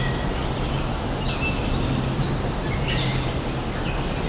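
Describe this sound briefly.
Steady high-pitched drone of forest insects, with scattered short chirps and a low steady hum underneath.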